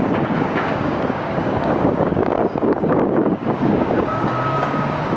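Busy city intersection traffic noise: cars passing and turning close by, with wind buffeting the microphone. A short steady tone sounds about four seconds in.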